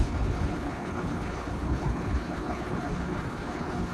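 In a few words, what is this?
room hum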